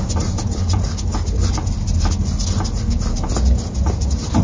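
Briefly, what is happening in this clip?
Used oil filter on a Nissan Micra K12 petrol engine being turned off its thread by a nitrile-gloved hand: irregular rubbing, scratching and small clicks of glove and canister.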